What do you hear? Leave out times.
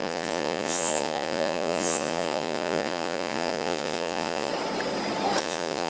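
Steady murmur of background chatter in a busy food centre, with scattered clinks of a metal fork and spoon against a bowl or plate, a few of them ringing briefly.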